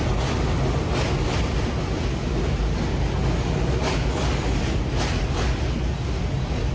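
New York City subway train running on the track, a steady rumble with pairs of sharp clacks as its wheels cross rail joints, several times.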